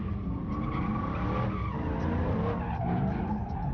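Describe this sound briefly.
Pickup truck spinning donuts: its engine revs in quick, repeated rises while the rear tyres spin and squeal in a smoky burnout.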